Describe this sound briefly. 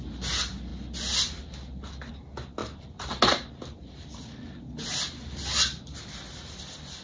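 Large flat paintbrush scrubbing acrylic paint onto a stretched canvas: many short, scratchy bristle strokes in quick runs with pauses between, and the brush dabbed in the paint on the palette now and then.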